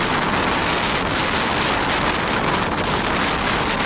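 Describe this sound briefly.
Gale-driven storm surf breaking and churning against a shore wall, with strong wind buffeting the microphone.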